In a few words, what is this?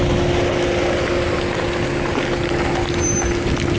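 engine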